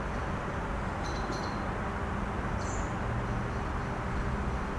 bergwerk ost, eingang kokereistrasse - bergwerk ost, hamm (westf), eingang kokereistrasse
bergwerk ost, hamm (westf), eingang kokereistrasse